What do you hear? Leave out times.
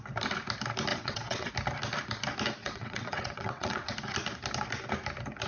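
Hand-cranked cavatelli maker being turned steadily, its crank and rollers clicking and rattling rapidly as spinach dough is fed through.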